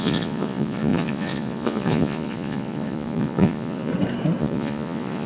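Small clicks, creaks and rubbing of plastic as clear tubing is worked onto a plastic elbow fitting on a bidet's water-heater tank, in short irregular bursts.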